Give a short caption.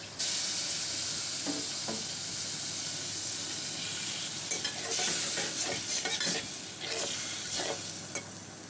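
Onion and spice masala frying in oil in a karahi, stirred and scraped with a steel spatula that knocks on the pan several times.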